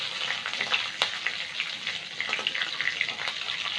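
Chopped green chillies, cumin and asafoetida sizzling and crackling in hot oil in an iron kadai. A slotted steel spoon stirs them and knocks against the pan now and then: one sharp click at the start, another about a second in, and one more near the end.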